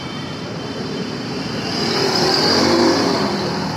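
A motor vehicle passing by: an engine note that swells in the middle, peaks about three seconds in, and fades again.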